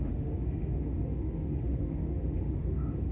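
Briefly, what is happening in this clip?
Steady in-flight cabin noise of an Airbus A320 from a window seat over the wing: a loud, even low rumble of engines and airflow through the fuselage.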